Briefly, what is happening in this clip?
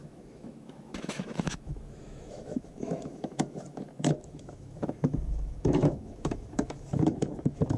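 Clicks, knocks and rustling of hands handling a pop-up electric toaster and its power cable, loading the bread and switching it on. A busy run of knocks gives way to a quieter spell.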